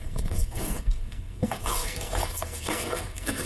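Cardboard packaging being handled: a run of small knocks, scrapes and rustles as the box's inner cardboard tray is pulled out.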